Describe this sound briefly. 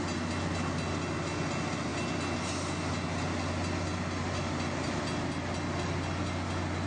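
Loram rail grinder train passing close by: a loud, steady rumble of its diesel engines and rolling cars on the rails.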